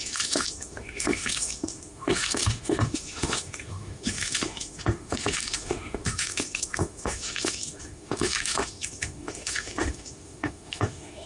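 Wet, irregular sounds of a hand mixing yogurt-marinated chicken pieces and raw onion chunks in a stainless steel bowl, with sharp clicks among them. The mixing stops about 10.5 seconds in.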